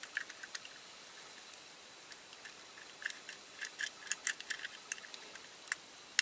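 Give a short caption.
Small parts of a diecast toy car being handled and fitted by hand.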